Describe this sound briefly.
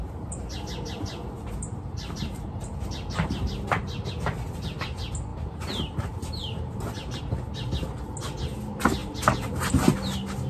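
Small birds chirping: many short, high, falling chirps, sometimes several in quick succession, over a low steady background rumble, with a few soft knocks in places.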